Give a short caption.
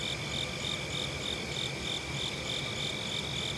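Steady chorus of insects chirping in a rapid, even pulse at two high pitches.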